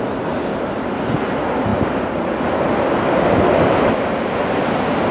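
Strong wind buffeting the microphone in a steady rush, swelling in a gust about three and a half seconds in.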